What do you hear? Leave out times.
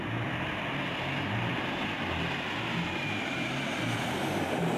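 Jet airliners on low final approach passing overhead: a loud, steady engine rumble and whine.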